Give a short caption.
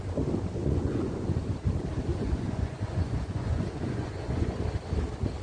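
Strong sea wind buffeting the microphone: a gusty low rumble that rises and falls, with a faint steady high tone above it.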